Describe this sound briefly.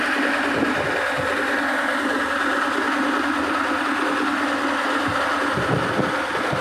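Fishing boat's engine running steadily, heard from inside the wooden cabin as a constant low hum, with a few short low knocks scattered through.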